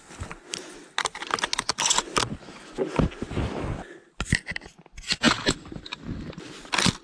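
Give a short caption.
Irregular crunching and rustling: footsteps in snow, with gloves and clothing brushing against the camera's microphone, including several sharp handling knocks.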